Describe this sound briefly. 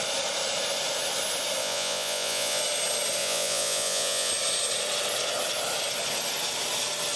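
Tiernay TT10 gas turbine engine running steadily while driving a generator under test.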